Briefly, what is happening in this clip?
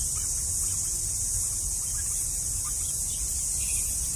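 A steady, high-pitched insect chorus, with a low rumble underneath and a few faint, short bird chirps.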